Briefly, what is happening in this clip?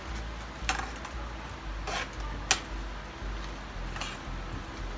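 Metal spoon clinking and scraping against a nonstick skillet while stirring diced potatoes.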